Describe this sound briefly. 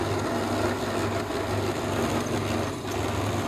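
Electric-motor concrete mixer running steadily: a constant low hum from the motor with a continuous mechanical rattle from the turning drum.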